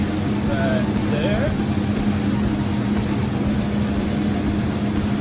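Steady low hum of running machinery with a constant drone in the background, unchanged throughout. Faint muttering comes in about a half to one seconds in.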